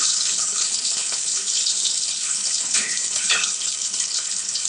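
Stuffed green chillies shallow-frying in oil on a flat tawa: a steady sizzle with small crackles, and a few clicks of a metal spoon turning them, two of them about three seconds in.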